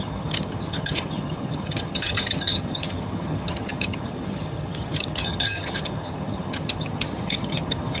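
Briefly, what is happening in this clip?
Metal ring of a Hanayama Cast Box puzzle clinking and rattling against the cast metal cube as it is turned and pushed through by hand, in scattered light clicks.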